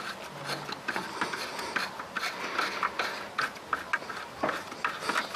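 Irregular light clicks and rubbing from hands working the cargo-net cassette and its fittings loose in a Volvo V70 luggage compartment.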